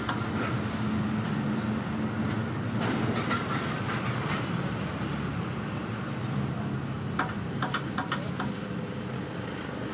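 Thin wire rods pushed and pulled through the tubes of a radiator core, clicking against the metal: a run of sharp clicks comes about three-quarters of the way in. Rodding out tubes like this clears a clogged core. A steady low machine hum runs underneath.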